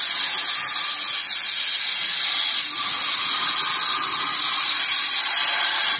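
CNC plasma torch cutting a turning steel tube: the arc gives a loud, steady, high hiss, which falls away near the end.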